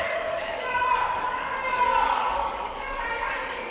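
Futsal play on an indoor sports hall court, heard through the hall's echo: players' shoe squeaks and the ball on the floor, with a drawn-out squeak or shout about a second in.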